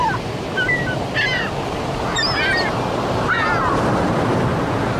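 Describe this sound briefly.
Sea waves washing onto a rocky shore, a steady rush.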